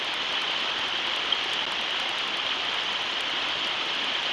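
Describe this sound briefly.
Steady rush of shallow river rapids (riffles) running over rocks.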